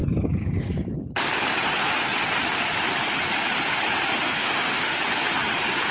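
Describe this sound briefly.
Water pouring over an overflowing dam spillway.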